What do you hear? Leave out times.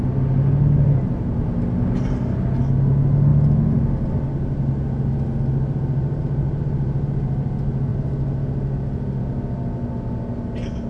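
Setra S 415 NF city bus's diesel engine idling with a steady low rumble.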